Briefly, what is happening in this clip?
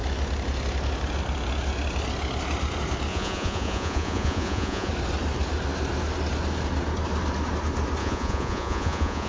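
Tractor-driven wheat thresher running steadily under load, fed by hand. A 1998 Massey Ferguson 240's three-cylinder diesel gives a constant low drone, with the thresher's drum and fan noise over it.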